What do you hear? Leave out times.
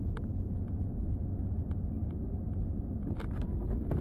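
Steady low rumble of a car's engine and tyres at highway speed, heard from inside the cabin. A few sharp knocks cut through it.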